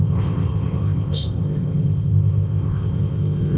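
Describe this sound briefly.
Yamaha Exciter 150's single-cylinder engine running on the move.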